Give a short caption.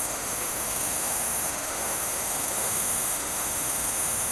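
Insect chorus.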